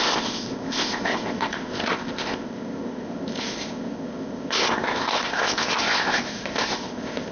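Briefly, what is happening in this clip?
Coffee bag crinkling and rustling as it is handled and opened, in two bursts.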